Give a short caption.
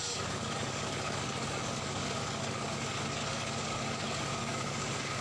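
Engine of a homemade circular saw bench running steadily, driving the spinning saw blade.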